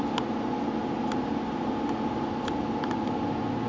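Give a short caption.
Steady electrical hum and fan whir from a running xenon arc lamp rig, powered by an arc welder and cooled by a small fan, with a few faint clicks.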